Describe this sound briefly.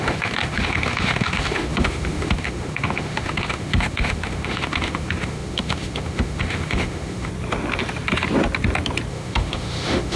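Keys being typed on a computer keyboard.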